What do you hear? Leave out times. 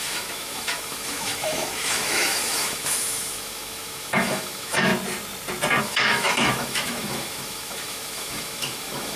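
Heavy glass side panel being handled and fitted onto a metal PC case: a few scattered knocks.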